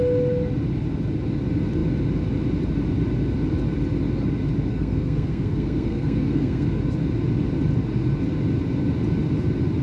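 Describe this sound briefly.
Steady cabin roar of a Boeing 737 in flight on approach, engines and airflow, with a faint constant whine.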